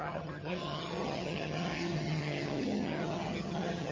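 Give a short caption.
Race car engine running as the car laps the course.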